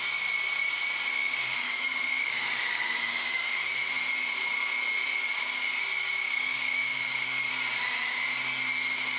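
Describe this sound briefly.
Small electric coaxial RC model helicopter hovering: its motors and rotors give a steady high-pitched whine that dips briefly in pitch a few times as the throttle is adjusted.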